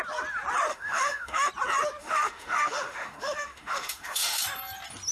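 Kelpie yard dog barking repeatedly, about two to three sharp barks a second, the working bark that pushes sheep along in a yard. The barking stops about four seconds in, followed by a short burst of noise.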